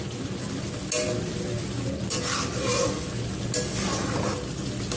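Spatula stirring and scraping thick chicken masala gravy in a steel kadai, with three sharp knocks of the spatula against the pan over a low sizzle of the gravy frying.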